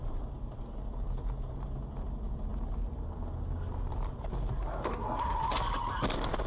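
Dashcam audio inside a moving car: steady low road and engine rumble. About five seconds in comes a brief tyre squeal, with a few sharp knocks just after it.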